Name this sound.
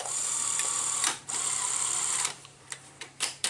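VCR mechanism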